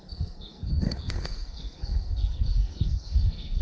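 Small songbirds chirping in a forest, short high notes repeating several times a second. From about a second in, a low rumble and a couple of sharp clicks from the camera or bike sit underneath.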